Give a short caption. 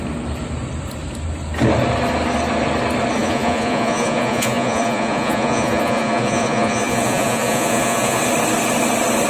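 Metal lathe running as its tool turns down a steel ring for a motorcycle magneto housing's bearing seat.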